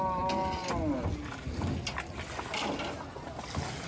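A cow moos once, the call held and then sliding down in pitch, followed by scattered knocks and clatter of hooves on the wooden boat deck and plank ramp as cattle are led off.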